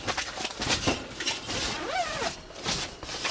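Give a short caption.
Clothing rustling and scattered knocks and scuffs from someone moving about and handling things.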